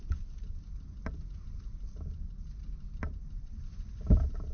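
Handling noise from a camera being moved about in a wooden attic: faint clicks roughly once a second and one louder knock about four seconds in, over a low rumble.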